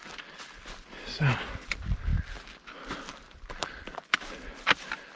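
Footsteps through dry grass and over dry ground: a handful of separate, uneven steps and crackles. There is a brief low rumble about one and a half seconds in.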